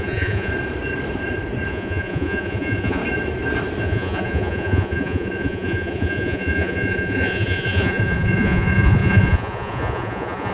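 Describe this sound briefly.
Freight cars of a CN mixed freight train rolling past, wheels rumbling on the rails with a steady high squeal and occasional clanks.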